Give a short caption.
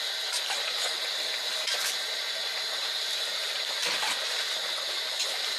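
Food sizzling steadily as it fries in a pan, with a handful of sharp clicks and taps scattered through.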